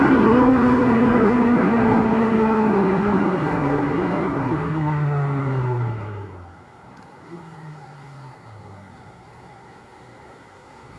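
The Bentley Continental GT V8 S's twin-turbo V8, heard close at its sports exhaust tailpipe, runs loud with the revs falling steadily as the car slows off the throttle. After about six and a half seconds the sound drops abruptly to the much quieter, faint running of the car heard from a distance.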